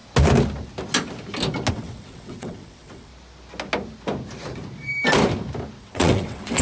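Plastic trash bins and scrap knocking and thudding against a pickup truck's bed as they are shifted around: a string of sharp thumps, the loudest about half a second in and twice near the end.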